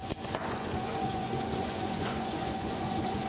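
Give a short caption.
Express envelope making machine running: a steady hum and a high whine from its drive, overlaid with frequent irregular clicks and clatters from the conveyor, rollers and glue applicator as envelopes pass through.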